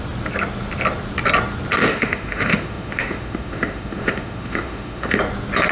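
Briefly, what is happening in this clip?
Sanke keg spear-removal tool being unscrewed and backed off the keg neck by hand: irregular light metal clicks and ticks.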